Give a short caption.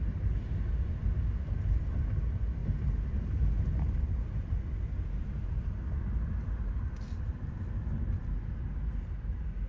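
Steady low rumble of a car driving, heard from inside the cabin: tyre and road noise with the engine running under it.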